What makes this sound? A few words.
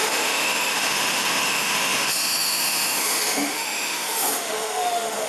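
chop saw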